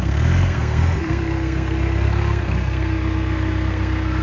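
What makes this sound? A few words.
backhoe engine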